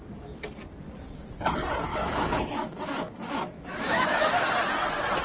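A Mini's starter motor cranking the engine with a grinding churn. It comes in a few short goes and then a longer, louder one about four seconds in.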